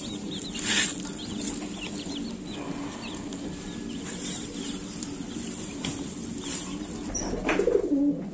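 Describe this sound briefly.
Pigeons cooing steadily.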